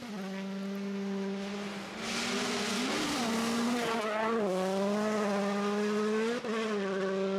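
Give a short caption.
Hyundai i20 Coupe WRC rally car's 1.6-litre turbocharged four-cylinder engine at speed on a gravel stage, its revs climbing and dropping over and over with gearshifts and lifts.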